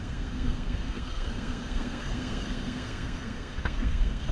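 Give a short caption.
Surf washing and foaming over rocks, with wind buffeting the microphone as a steady low rumble.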